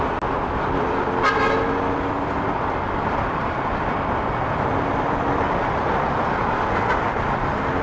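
Yamaha Sniper 150's single-cylinder four-stroke engine running steadily under wind and road noise while riding in city traffic. A vehicle horn toots briefly about one and a half seconds in.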